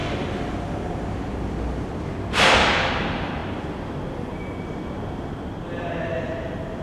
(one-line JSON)
{"title": "köln, neumarkt, u-bahn - workers cleaning stairs", "date": "2011-04-10 23:35:00", "description": "köln neumarkt, u-bahn, subway passage, sunday night, workers cleaning stairway with high pressure cleaner", "latitude": "50.94", "longitude": "6.95", "altitude": "58", "timezone": "Europe/Berlin"}